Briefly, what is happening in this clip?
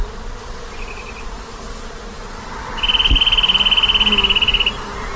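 Nature field recordings in succession.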